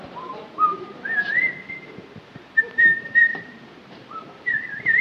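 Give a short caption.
A man whistling a tune through his lips in short phrases.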